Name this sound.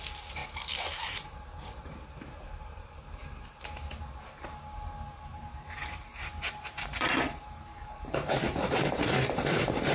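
vegetable scraping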